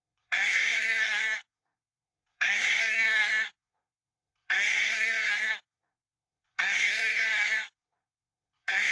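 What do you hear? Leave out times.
Sheep bleating.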